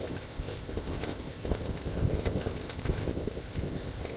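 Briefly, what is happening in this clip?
Strong wind buffeting the microphone of a moving rider, a gusting low rumble without any engine tone.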